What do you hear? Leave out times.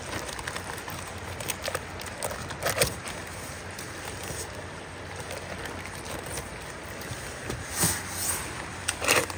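Fillet knife working along the skin of a coho salmon fillet on a rubber mat: soft handling noises and a few scattered clicks and knocks over a low steady rumble.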